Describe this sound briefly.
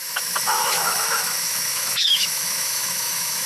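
Electric home sewing machine stitching through layered fabric and batting.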